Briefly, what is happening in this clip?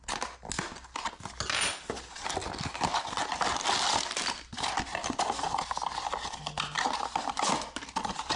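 Hands opening a small cardboard toy box close to the microphone: cardboard flaps scraping and rustling, with many small taps and knocks as the box is turned and handled.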